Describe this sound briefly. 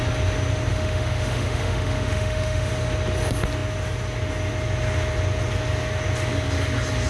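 A vehicle running steadily.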